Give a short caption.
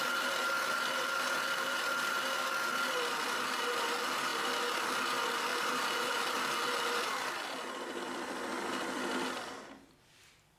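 Stand mixer's motor running steadily as its attachment kneads a soft bread dough in a metal bowl.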